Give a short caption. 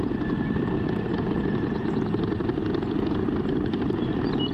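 Toy crawler excavator's small electric motors and gears running steadily as its tracks and dozer blade push through gravel.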